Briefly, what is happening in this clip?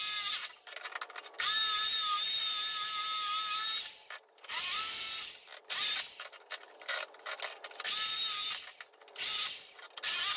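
Jigsaw cutting through a plastic subwoofer back panel, with a high-pitched motor whine and blade rasp in repeated bursts as the saw starts and stops.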